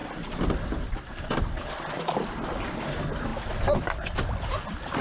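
Two-person marathon racing canoe under way: irregular paddle strokes and water splashing along the hull. One sharp, louder splash or knock comes about four seconds in.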